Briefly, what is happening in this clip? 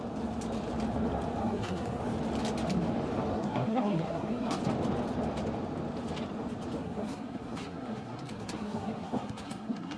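London Underground Metropolitan line train running between stations, heard from inside the carriage: a steady rumble and rattle of wheels on track.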